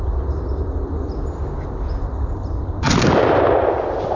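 A single shotgun shot about two and a half seconds in: a sharp blast followed by a rolling echo that fades over about a second. Small birds chirp faintly before it.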